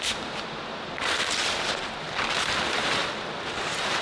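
Woven plastic tarp rustling and crinkling as it is gripped and pulled, in several swishing bursts.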